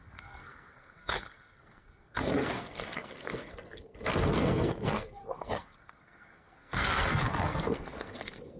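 Sea water splashing and surf breaking close to the microphone in several loud bursts, with a sharp knock about one and a half seconds in.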